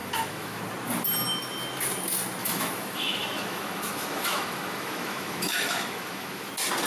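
A metal spoon clinking against a blue-and-white porcelain soup bowl several times while eating, one clink ringing briefly, over a steady background hum.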